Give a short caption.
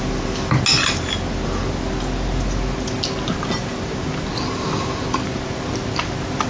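Metal spoon clinking against a small glass sauce bowl as bone marrow is dipped in sauce.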